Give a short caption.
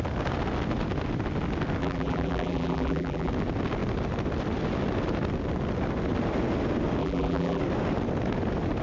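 Loud, steady rush of freefall wind buffeting the camera's microphone during a tandem skydive.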